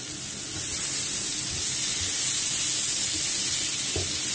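Sliced zucchini, carrots, bell peppers and garlic sizzling in hot oil in a frying pan, a steady hiss that grows louder about half a second in.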